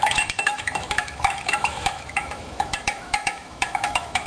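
A stirrer knocking against the inside of a large glass jar of vinegar as calcium hydroxide (lime) is stirred in. It makes quick, irregular clinks several times a second, and the glass rings briefly after each one.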